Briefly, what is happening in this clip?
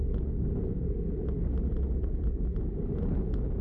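Wind buffeting the microphone of a handlebar-mounted GoPro on a road bike moving at about 16 to 17 mph: a loud, steady low rumble.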